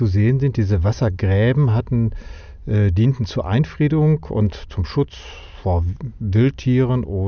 Weetfeld, Hamm, Germany - Grenzwanderung...
Rudi Franke Herold and Stefan Reuss take us on a guided tour through Weetfeld after our interview recording in the Old School. It’s an icy wind outside, and we decide to go by car together. Marcos da Costa Melo of FUgE (Forum for the Environment and Equitable Development) who had listened quietly to our recording joins us. Our tour traces the borders of former building plans and current developments.
The Lanfermannweg was the Northern border of the former development plans leading right up to the Old School of the village, which we just left… once the sounds of a local forge would be heard around here…
Nach unserem Gespräch in der Alten Schule, nehmen uns Rudi Franke Herold und Stefan Reuss mit auf eine Führung vor Ort. Es ist ein eisiger Wind draussen, und wir entschliessen uns, die Tour mit dem Auto zu machen. Marcos da Costa Melo (Geschäftsführer von FUgE), der unseren Tonaufnahmen schweigend lauschte, ist nun auch dabei.
28 November 2014, 17:28